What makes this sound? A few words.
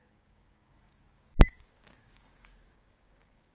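click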